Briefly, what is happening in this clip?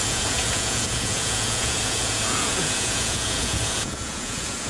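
Steady interior noise of a moving van: an even hiss over a low, wavering engine hum.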